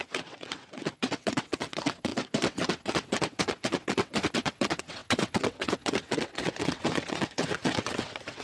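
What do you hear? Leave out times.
Motorcycle drive chain clattering and sloshing in petrol inside a plastic drink bottle, shaken hard back and forth to wash the grime out of it. The rattling is fast and continuous.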